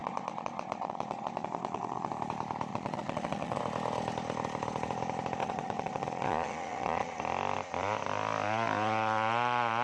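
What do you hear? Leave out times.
Home-built 070-type chainsaw cutting through a sengon tree trunk, its engine labouring with a wavering pitch.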